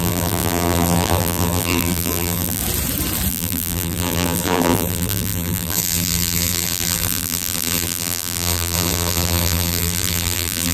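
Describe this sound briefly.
Vegetables sizzling on a hot griddle pan as pieces are set down with chopsticks.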